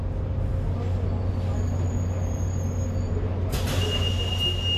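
Kawasaki-built Hong Kong Light Rail car with a steady low hum. Near the end there is a sudden burst of hissing air, followed by a steady high-pitched tone held for a couple of seconds.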